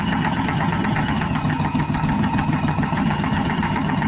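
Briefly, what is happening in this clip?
The Wobble Dog 9003i hot-dog wobbling machine running, its crank disc and connecting arm swinging a clamped sausage back and forth with a fast, steady mechanical rattle and a faint whine.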